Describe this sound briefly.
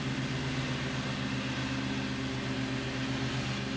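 Gravely zero-turn riding mower's engine running steadily with the blades engaged, mowing grass.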